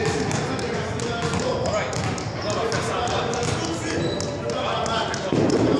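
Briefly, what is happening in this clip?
Basketballs being dribbled on a hardwood gym floor, many quick bounces throughout, over indistinct voices in a large, echoing gym.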